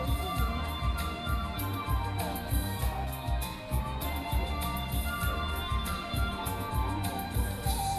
Xinyi District, Taipei City - Street performances
4 November, ~14:00